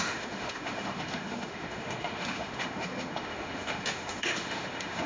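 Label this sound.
boiling pot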